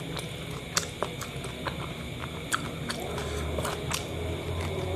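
A person biting and chewing a kebab wrap close to a clip-on microphone, with scattered sharp mouth clicks, the strongest about a second in.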